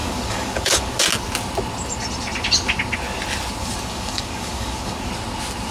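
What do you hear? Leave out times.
Hive tool prising a wire queen excluder off the top of a beehive's brood box.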